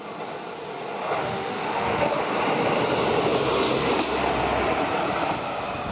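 Shimabara Railway express diesel railcar passing close at speed: a rush of air and wheel noise with a low engine rumble, building from about half a second in to a peak over the next few seconds, then a run of sharp knocks near the end as it moves away.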